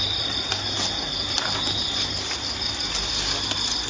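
Crickets trilling steadily in a constant high-pitched drone, with a few faint ticks scattered through it.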